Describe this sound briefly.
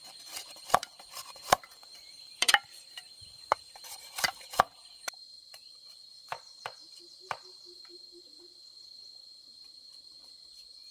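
Machete blade striking and splitting bamboo.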